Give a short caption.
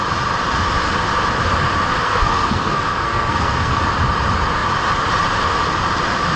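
Steady rush of whitewater foaming around a kayak surfing a river wave, close to a camera mounted on the boat.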